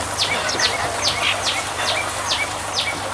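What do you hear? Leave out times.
A bird calling over and over.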